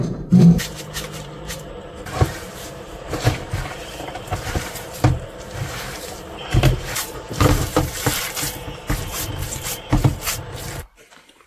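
Hands mixing a moist filling in a plastic bowl: irregular soft squelches, clicks and knocks over a steady low hum. The sound cuts off abruptly about ten and a half seconds in.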